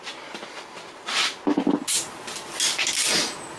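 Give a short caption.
Scattered metallic clinks and knocks of a socket wrench and bolts being worked on an engine block.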